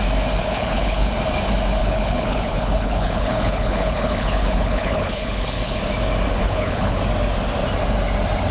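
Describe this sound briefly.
Railway ballast cleaning machine running steadily at work, a continuous loud mechanical drone with a steady mid-pitched tone.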